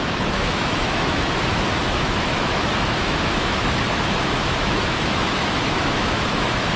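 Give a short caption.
Waterfall pouring onto boulders into a pool: a steady, unbroken rush of falling water.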